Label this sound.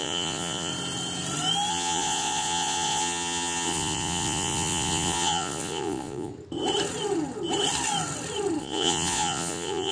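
electric motor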